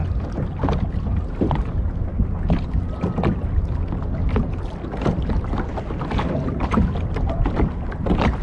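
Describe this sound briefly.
Sounds of a fishing kayak on the water: a steady low wash of water and wind, with many short, irregular knocks and splashes against the hull.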